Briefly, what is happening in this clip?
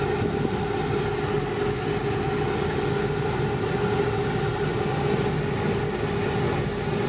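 Ford E-150 van's engine idling, heard from inside the cab.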